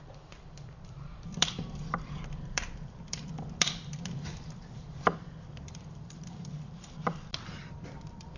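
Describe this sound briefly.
Kitchen knife slicing tomatoes on a wooden cutting board, the blade knocking sharply and irregularly against the board, over a steady low hum.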